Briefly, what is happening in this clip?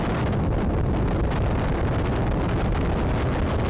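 Loud, steady wind rumble buffeting a phone's microphone aboard a moving motor raft, with the boat's motor and rushing water blended in beneath. The noise changes character abruptly a few times where the footage is cut.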